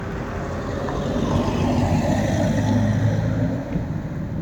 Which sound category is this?
Sound effects > Vehicles